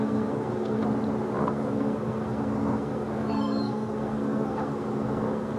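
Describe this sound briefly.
A small outboard motor idling with a steady low hum.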